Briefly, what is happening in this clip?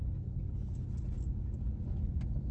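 Chevrolet Silverado pickup crawling along a rough dirt trail in four-wheel drive high, its engine running low and steady, with scattered clicks and rattles as the truck jolts over the ground.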